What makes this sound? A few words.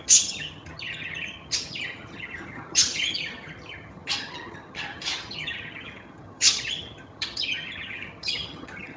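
budgerigar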